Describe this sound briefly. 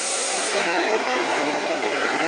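Stainless-steel New York City subway train moving slowly along the station platform: a steady rumble and hiss of steel wheels on the rails.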